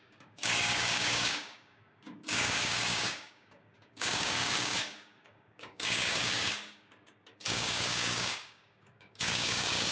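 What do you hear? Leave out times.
Cordless impact wrench hammering nuts down one after another on a bolted fresh-water tank manhole cover.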